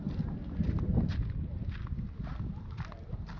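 Footsteps crunching on loose gravel and stony ground at a walking pace, about two to three steps a second, over a steady low rumble of wind on the microphone.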